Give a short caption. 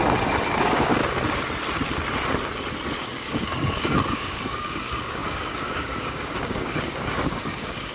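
Motorcycle riding along a rough, potholed dirt track, its engine running under a steady rush of wind and road noise.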